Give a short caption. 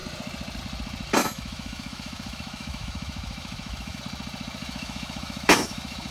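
Small engine of a Cambodian bamboo train (norry) idling steadily.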